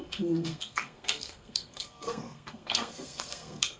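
Eating with the hands: irregular wet smacks and clicks of fingers mixing rice and curry on steel plates, and of mouths chewing.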